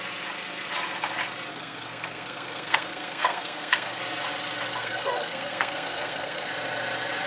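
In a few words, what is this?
engine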